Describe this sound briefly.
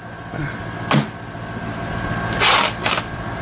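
Metal sheet pan and wire rack clinking and knocking as they are handled, over a steady electrical hum.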